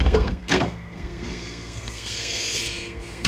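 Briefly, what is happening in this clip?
Handling noise from a phone camera moved about close to its microphone: several dull knocks and a stretch of rustling, over a faint steady low hum.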